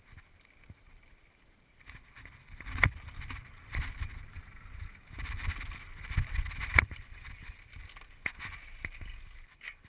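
Mountain bike riding down a rough dirt trail: rattling and sharp knocks from the bike over bumps, with a low rumble of wind and ground noise. It is loudest through the middle and dies down near the end as the bike comes to a stop.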